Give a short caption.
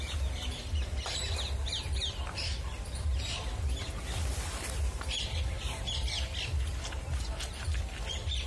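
Small birds chirping in short, repeated calls, over a steady low rumble.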